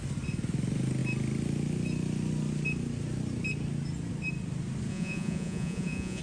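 A motor vehicle engine running close by, its hum growing louder about a second in, with a faint high pip repeating a little more than once a second.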